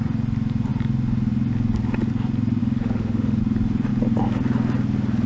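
A steady low engine drone runs throughout, with a few faint ticks and scrapes from a Swiss Army knife's awl being worked through the welt of a leather hiking boot.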